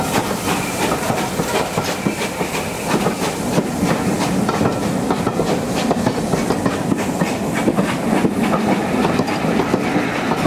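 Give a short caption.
Railway passenger coaches rolling past, their wheels clattering over the rail joints in a steady run of clicks over a continuous rumble.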